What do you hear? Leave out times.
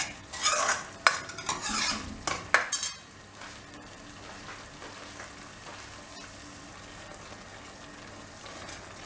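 A metal spoon scrapes and clinks against a metal pan, stirring ground masala paste that sizzles as it fries in hot oil.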